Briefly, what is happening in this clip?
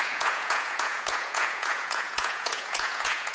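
Audience applauding for a graduate crossing the stage with her diploma.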